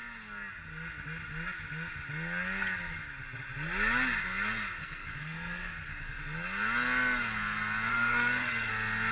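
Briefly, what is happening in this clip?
2011 Polaris Pro RMK Assault snowmobile's two-stroke twin engine revving up and down again and again as the sled is ridden through deep powder snow.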